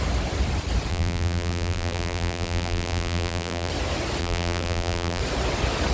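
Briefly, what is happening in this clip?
Turbulent water rushing and churning in the outflow of a hydroelectric power plant: a dense, steady rush with a deep rumble underneath.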